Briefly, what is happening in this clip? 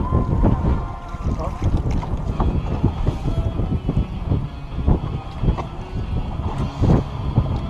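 Wind buffeting the boat-mounted camera's microphone.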